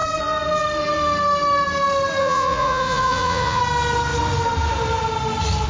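Fire engine siren sounding: one long tone slowly falling in pitch, over the low running of the truck's engine.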